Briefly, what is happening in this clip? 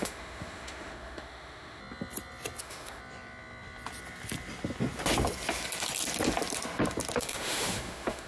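Intermittent rustling and crinkling of something being handled, with scattered clicks, in several separate bursts.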